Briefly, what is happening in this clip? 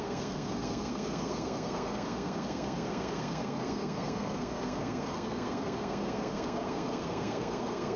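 Berlin S-Bahn class 485 electric train passing close on a curve, its wheels squealing high on the rails.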